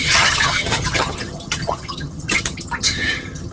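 Water splashing and sloshing in an ice-fishing hole as a walleye is hand-landed through it, with irregular splashes and drips.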